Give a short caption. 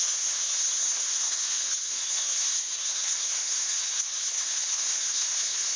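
Low-flow mountain waterfall.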